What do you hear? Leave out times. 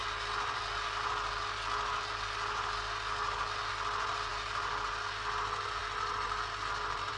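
Electric stirring saucepan's motor running steadily with a constant hum, its paddle turning through a thickened béchamel sauce.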